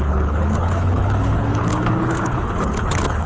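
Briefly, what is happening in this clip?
Wind buffeting a bicycle-mounted camera's microphone over steady traffic and road noise, with scattered clicks and knocks.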